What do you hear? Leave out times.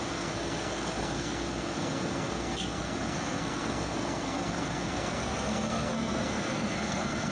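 Claas Lexion combine harvester's diesel engine running loud and steady close by.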